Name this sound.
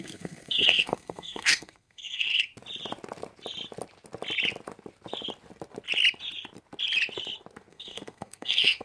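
budgerigar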